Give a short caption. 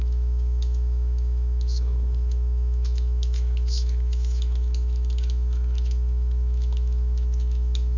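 Computer keyboard typing in scattered keystrokes over a loud, steady electrical mains hum.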